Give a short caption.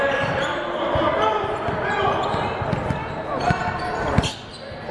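A basketball bouncing on a hardwood gym floor, mixed with the voices of players and spectators calling out, in a large gym.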